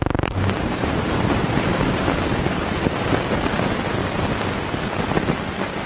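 Steady hiss and crackle of an early Movietone sound-on-film soundtrack, starting with a brief rapid fluttering buzz as the sound comes in.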